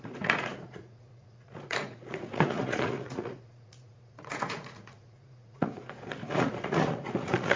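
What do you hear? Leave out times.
Plastic toy train track pieces clattering and knocking together as they are taken out of a cardboard box and set down on a table, in irregular bursts of clicks and thunks. A steady low hum runs underneath.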